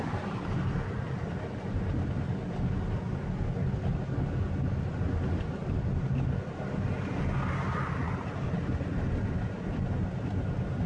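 Cab noise of a semi-truck being driven, heard from inside the cab: a steady low engine and road rumble.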